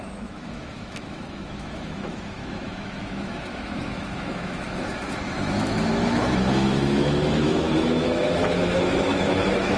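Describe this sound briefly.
Electric multiple-unit train departing and accelerating past: its traction motors give a whine in several tones that climbs in pitch as it gathers speed, over the rumble and clatter of the wheels on the rails.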